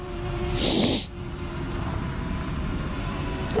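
Steady low outdoor rumble with a faint steady hum, and a short hiss about a second in.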